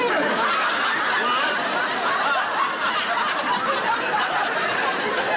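Studio audience laughing, a long sustained wave of laughter from many people.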